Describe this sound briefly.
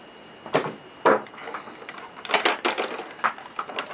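Handling noise of a hard plastic RC truck body shell being lifted off the chassis and turned over: a few separate knocks and clicks.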